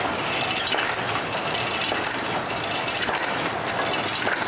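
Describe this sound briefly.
Automated sheet-handling machine with a powered roller conveyor running: a steady mechanical clatter thick with small clicks and knocks.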